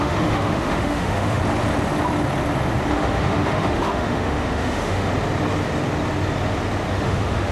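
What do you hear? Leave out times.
Mercedes-Benz Actros tipper trucks' diesel engines running as the trucks manoeuvre, a steady low engine drone under broad noise.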